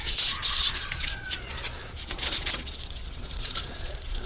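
Close handling noise: irregular rustling and clicking, with a sharp click about half a second in, as a steel tape measure is pulled out and held across the boat frame.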